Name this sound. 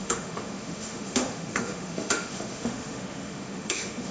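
stirring spoon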